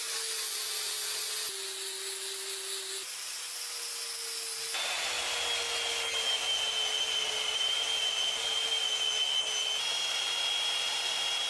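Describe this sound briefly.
Angle grinder cutting and grinding a steel hammer head in a vise, its motor whining steadily.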